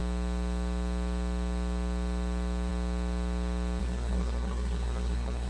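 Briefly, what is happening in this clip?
Steady electrical mains hum: a low buzz with a long ladder of overtones, unchanging throughout, with no speech audible over it.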